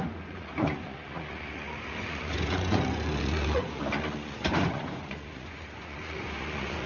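Sonalika DI 50 tractor's diesel engine running steadily while its tipping trailer dumps a load of earth, with irregular knocks and thuds as the load and the trailer shift.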